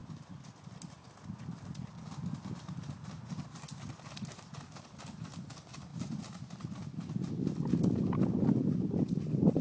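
Hoofbeats of a ridden grey pony on a gravel road: an uneven clip-clop of hooves on loose stones, sharpest as it passes close about halfway through, with a low rumble growing louder near the end.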